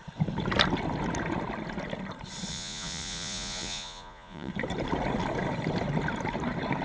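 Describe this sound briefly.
Scuba regulator breathing from the diver carrying the camera, heard underwater.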